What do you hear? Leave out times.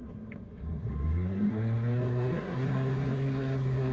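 Car engine idling quietly.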